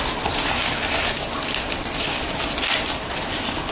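Sheet of paper rustling and crinkling as it is folded and creased by hand, with one sharper crackle about three seconds in.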